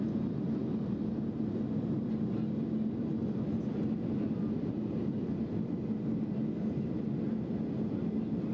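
Cabin noise inside a Boeing 737-800 in flight: its CFM56 jet engines and the rushing airflow make a loud, steady drone, with a steady low hum running through it.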